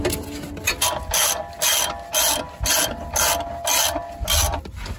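Ratchet buckle of a ratchet strap on a transmission jack being worked by hand: about eight ratcheting strokes roughly half a second apart, then a sharp click near the end.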